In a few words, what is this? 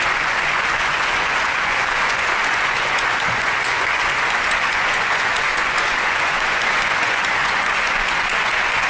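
applause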